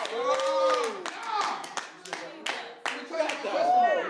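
Hand clapping, sharp irregular claps about three a second, with voices calling out over them at the start and again near the end.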